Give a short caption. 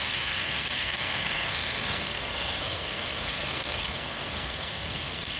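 Food frying in hot oil with a steady sizzle and a few small crackles.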